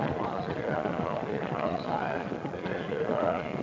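A field of racehorses galloping on turf, a dense rapid patter of many hoofbeats, with voices faint behind.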